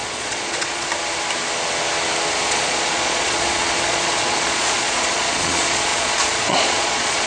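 Steady whirring hiss with a faint hum under it, growing slightly louder, with a few faint clicks as an Allen wrench turns a rifle stock screw.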